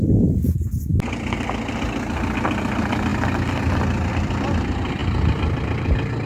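Citroën Berlingo van running on the road: a steady engine drone with road noise. It starts abruptly about half a second in.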